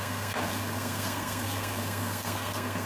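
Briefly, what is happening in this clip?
Onion and minced meat sizzling in a nonstick frying pan while being stirred, with frequent sharp knocks and scrapes of the utensil against the pan.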